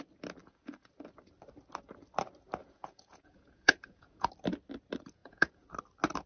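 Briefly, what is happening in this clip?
A person biting and chewing a block of chalk: repeated sharp crunches and crackles in quick runs.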